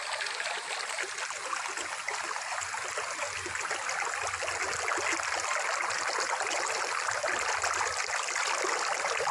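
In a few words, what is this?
water stream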